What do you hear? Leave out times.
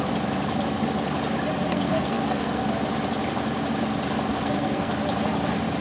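An engine idling steadily on a work site: a constant low hum with a steady higher tone above it.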